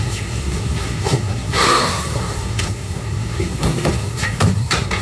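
Playing cards being handled and thrown: a few faint, scattered clicks and taps, the loudest near the end, with a short breathy rush about one and a half seconds in.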